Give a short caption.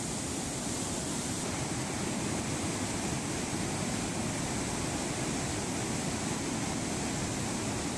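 Swollen waterfall cascading down rocks and flooding across a road: a loud, steady rush of water.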